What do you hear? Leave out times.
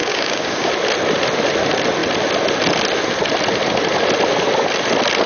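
Wind noise rushing over the microphone of an electric bike riding at speed, with a steady whine from its e-BikeKit 9C rear hub motor.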